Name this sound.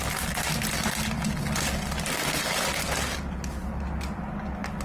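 snack bag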